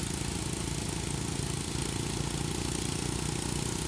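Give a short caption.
Motor vehicle engine running while moving.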